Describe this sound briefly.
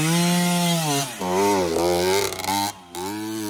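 Small dirt bike engine revving, its pitch rising and falling several times as the throttle is worked.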